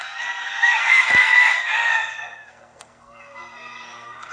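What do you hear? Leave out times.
Roosters crowing, two long crows one after the other, with four sharp clicks of scissors snipping a gamecock's feathers.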